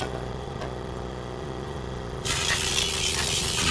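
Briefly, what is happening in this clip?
Air compressor running with a steady drone.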